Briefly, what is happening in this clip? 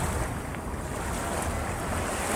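Small waves breaking and washing up on a sandy shore in repeated swells, with wind buffeting the microphone.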